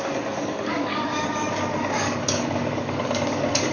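Steel ladle scraping and clinking against a steel kadai as chicken pieces are stirred and fried in oil, over a steady hiss of frying. This is the kosha stage of a chicken curry, the slow sauté until the oil separates.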